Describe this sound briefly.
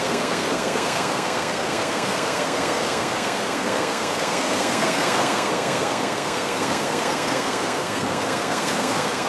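River rapids rushing over rocks, a steady even noise without a break.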